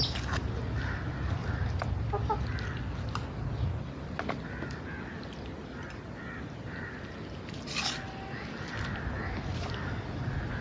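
Chickens clucking faintly in the background, with a few sharp clinks of a metal serving spoon against a pan, the loudest about four and a half seconds in.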